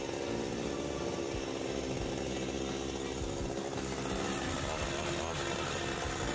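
Stihl two-stroke chainsaw running steadily at idle, its engine note holding a constant pitch.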